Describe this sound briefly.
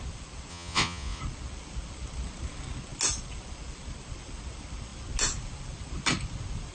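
Sharp, isolated clicks of ring-handled steel surgical instruments being worked while tying suture on a plastic practice board, six in all.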